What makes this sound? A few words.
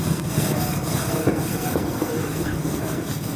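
whiteboard eraser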